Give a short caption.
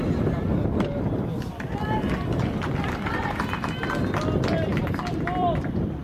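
Several high voices shouting and calling over one another across a football pitch during play, with occasional short knocks among them.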